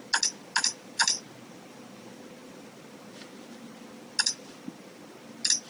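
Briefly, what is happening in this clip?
About eight sharp computer mouse clicks at uneven intervals, each a quick double snap, with near silence between them.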